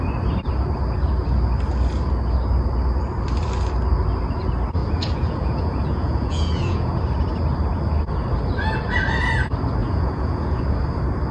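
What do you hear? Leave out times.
Chickens calling in the yard.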